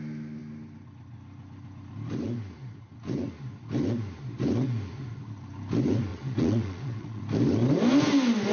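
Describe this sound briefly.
Yamaha XJR1200's air-cooled inline-four running through Sato Racing oval titanium aftermarket exhausts. It idles steadily.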